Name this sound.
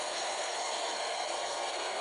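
applause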